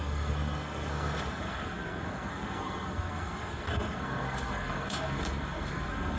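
Sharp double knock about four seconds in, then a lighter knock about a second later, from a plastic wheelie bin as rubbish is put into it. Under it runs a steady low outdoor hum.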